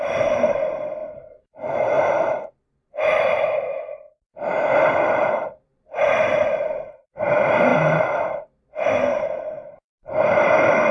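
Slow, heavy breathing of the kind used for Michael Myers behind his mask: about nine breaths in and out, each lasting a second or so, with short gaps between them in a steady rhythm.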